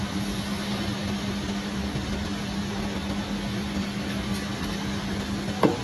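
Steady low hum with a constant tone, and about six seconds in a single knock as a drink can is set down on a table top. The hum cuts off suddenly just after.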